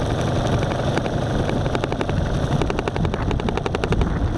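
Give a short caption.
Live steam model boat under way: its small steam engine runs with a fast, even beat, mixed with water washing along the hull.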